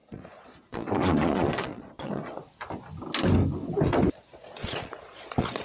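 A canoe being hauled out of the water onto the shore: the hull scrapes over ground and rock, with a loud knock about three and a half seconds in and a few more knocks. The sound cuts off suddenly near the end.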